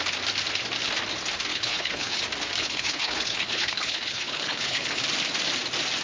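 Hail and heavy rain drumming on a motorhome's windshield and roof, heard from inside the cab as a dense, steady patter of many small hits.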